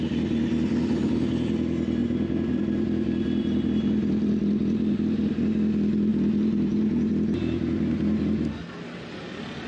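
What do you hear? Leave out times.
Kawasaki Z800 inline-four motorcycle engine running at low speed, heard from the rider's seat.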